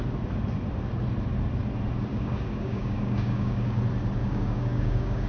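Steady low mechanical hum of convenience-store refrigerated coolers and air conditioning, with a few faint clicks.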